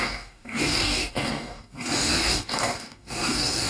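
A child's rhythmic, snoring-like breaths during an epileptic seizure, about one and a half a second.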